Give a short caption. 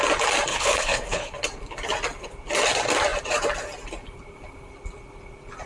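Close-up eating sounds: a person chewing and handling fast-food and its packaging, in irregular bursts of crunching, rustling and clicks.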